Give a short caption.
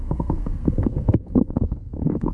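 Wind buffeting the microphone aboard a fishing boat: a loud, uneven low rumble.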